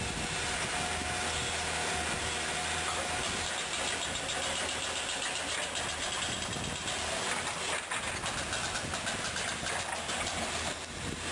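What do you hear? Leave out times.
Diesel engines running steadily at close range: a Komatsu PC200 hydraulic excavator working beside an idling Mitsubishi Fuso Canter dump truck, with a constant low hum and occasional knocks.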